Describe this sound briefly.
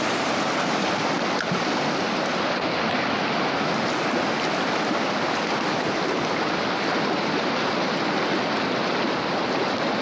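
Fast, riffled river current rushing steadily over a shallow drift.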